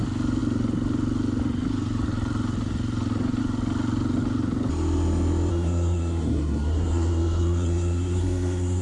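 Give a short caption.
Kawasaki KLX trail bike's single-cylinder four-stroke engine, on a bike with throttle trouble.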